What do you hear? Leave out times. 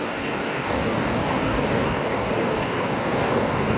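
Small surf breaking and washing up a sandy beach: a steady rush of water that swells a little as each wave comes in.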